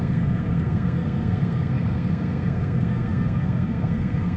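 Steady low hum of running workbench equipment and fans, with two faint steady high whines above it.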